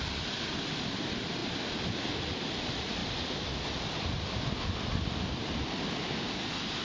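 Heavy high-tide surf breaking and washing up a sandy beach in a steady rush, with wind rumbling on the microphone.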